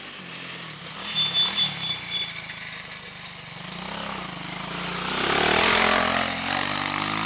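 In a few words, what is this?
ATV engine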